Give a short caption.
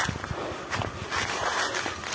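Footsteps on dry leaf litter and through dry scrub.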